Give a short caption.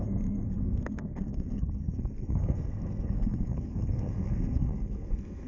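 Wind buffeting the microphone of a handlebar-mounted camera on a cyclocross bike being raced, over the steady rumble of tyres rolling on dirt and the bike rattling, with a few sharp knocks.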